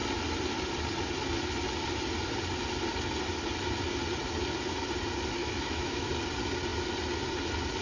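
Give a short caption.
Steady hiss and hum of bitter melon and tomato cooking in a lidded pan on an electric stove, with no breaks or changes.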